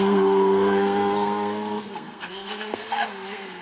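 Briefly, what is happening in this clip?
Rally cars at full speed through corners, several passes cut together: engines revving hard, pitch climbing and falling with gear changes and lifts, with tyre squeal.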